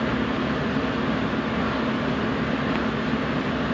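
Steady low background hiss with a faint hum: room tone.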